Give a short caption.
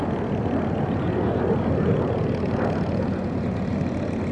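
A P-51 Mustang and an F-22 Raptor flying by in formation: the Mustang's piston engine drone swells and falls steadily in pitch as they pass.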